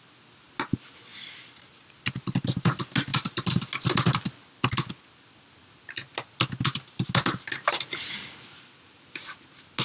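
Typing on a computer keyboard: two runs of quick keystrokes, with a few single clicks before and after.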